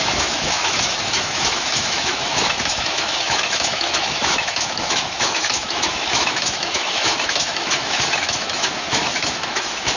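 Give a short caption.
Automatic aerosol can filling line running: a steady machine noise with a dense, continuous clicking and clattering of metal spray cans moving along the chain conveyor.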